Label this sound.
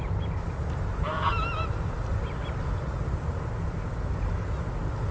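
goose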